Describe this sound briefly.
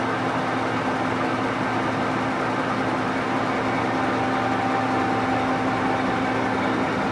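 Steady machinery hum with a few faint, unchanging tones running through it.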